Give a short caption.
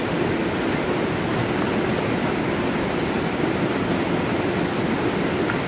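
Fast-flowing, muddy stream pouring down a small rocky cascade: a steady, unbroken rush of white water.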